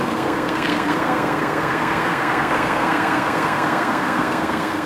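Airbus A330 jet engines running at low power as the airliner rolls slowly down the runway after landing: a steady rushing noise with a steady hum underneath, swelling a little in the middle and easing near the end.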